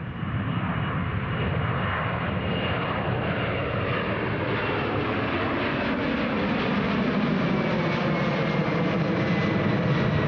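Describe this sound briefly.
Boeing 767-300ER's twin turbofan engines at climb power as it passes low overhead on departure.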